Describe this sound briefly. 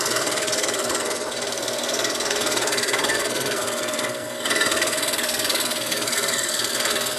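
Scroll saw running steadily, its reciprocating blade rasping through the wood as it cuts out a detailed pattern.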